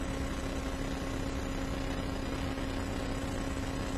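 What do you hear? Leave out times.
Steady hum and hiss of the recording's background noise, with a constant low tone and fainter steady tones above it, no one speaking.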